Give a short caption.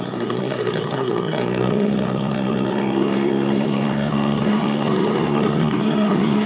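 Garden tractor engine running hard under load as it pulls a weight-transfer sled, one steady drone that grows louder as it comes closer.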